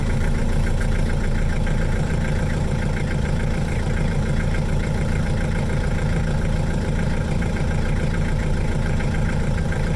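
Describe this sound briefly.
A vehicle engine idling steadily: an even, unchanging low hum.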